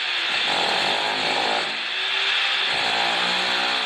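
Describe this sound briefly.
Corded electric demolition hammer chiselling up old ceramic floor tiles and their mortar bed.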